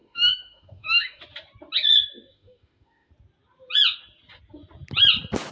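Cockatiels giving short, repeated chirping calls about a second apart, some rising in pitch. Near the end there is a brief rustling burst.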